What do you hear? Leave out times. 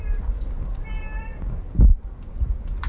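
Two short high-pitched animal calls: the first falls in pitch.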